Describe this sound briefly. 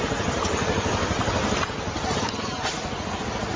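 Honda CRF250 Rally's single-cylinder engine running as the motorcycle is ridden.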